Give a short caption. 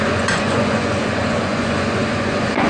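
Long metal spoon stirring a thick, crumbly flour-and-ghee mixture in an aluminium kadhai: soft rubbing broken by several sharp clinks as the spoon knocks the pan's sides and rim, about five of them at uneven intervals over a steady low background hum.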